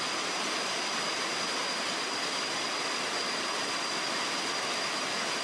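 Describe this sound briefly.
Stream water rushing over rocks, a steady, even sound with no change in level. A thin, high, steady tone sits above it, with a fainter high tone that comes and goes.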